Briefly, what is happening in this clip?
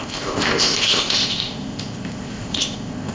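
Measuring spoon scraping and clicking against a spice jar while scooping out garlic powder.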